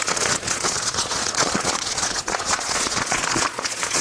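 Plastic courier mailer bag crinkling and rustling continuously as it is handled and pulled open.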